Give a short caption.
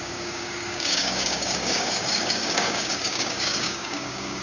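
JCB tracked excavator's engine running under load as its bucket digs through broken rock.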